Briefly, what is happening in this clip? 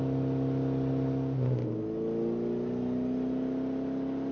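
Exhaust of a 1992 Rover Mini 1000's four-cylinder A-series engine, fitted with a long-centre-branch manifold, 45 mm pipe, no catalyst and a large-bore single-box muffler, held steady at about 4000 rpm.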